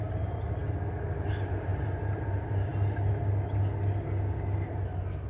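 A steady low rumble like a motor running, unchanging throughout, with a few faint thin whistling tones above it.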